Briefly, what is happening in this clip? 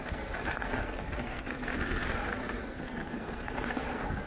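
Mountain bike descending a dry dirt trail: knobby tyres rolling and crunching over loose dirt and leaves, the bike rattling over the bumps, with rushing wind noise.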